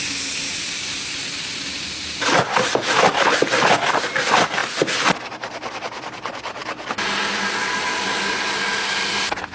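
Foam washing and scrubbing of a car's engine bay in several short cuts: a steady hiss of spray alternates with the rapid scratching of a detailing brush working suds over plastic engine covers and hoses.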